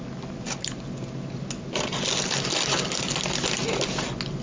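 Food packaging crinkling and crackling as it is handled, a dense run of crackles lasting a little over two seconds that starts about two seconds in, after a few faint clicks.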